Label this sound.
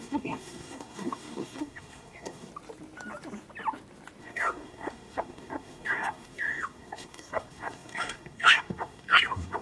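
puppy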